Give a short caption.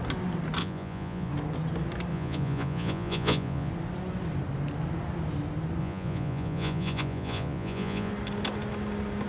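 Irregular small clicks and taps of plastic and metal fastening hardware being handled and fitted by hand under a kayak's stern mounting bracket, over a low steady hum that wavers slightly in pitch.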